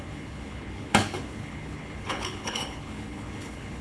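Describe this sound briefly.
Brass Trangia alcohol burner and other metal camp cookware being handled on a metal tabletop: a dozen or so irregular clinks and knocks of metal on metal, some ringing briefly.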